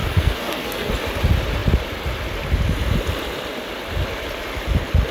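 Wind blowing across the microphone in irregular low rumbling gusts over a steady rush of wind and water.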